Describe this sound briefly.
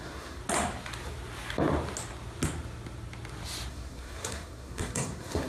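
Crutch tips and a shoe knocking on a hard wooden floor: about ten irregular sharp taps.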